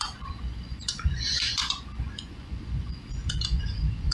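Screwdriver clicking and scraping against the screws and metal clamp of a zinc and brass male hose coupling as it is tightened onto a garden hose: a handful of light, irregular clicks with a short scrape about one and a half seconds in.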